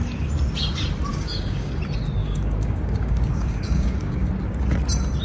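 Small birds chirping in short, high calls, one with a falling glide, over a steady low background rumble.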